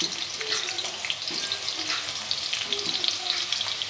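Finely chopped onion frying in hot ghee: a steady sizzle with many fine crackles.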